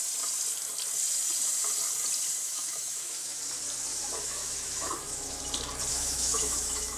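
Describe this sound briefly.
Kitchen tap running into a steel sink while dishes are washed, with occasional clinks of a pot and knife.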